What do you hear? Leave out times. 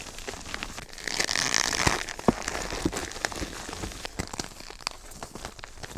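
Hands squeezing and crumbling reformed gym chalk, a run of crackly crunches and gritty rustling.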